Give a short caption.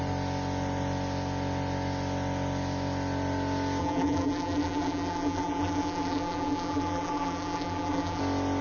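A hot air gun blowing steadily over a board.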